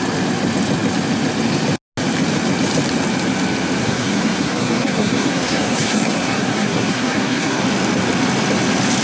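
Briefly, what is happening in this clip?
Steady drone of a motor launch's outboard engine running along behind a rowing single scull.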